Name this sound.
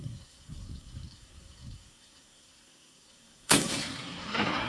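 rifle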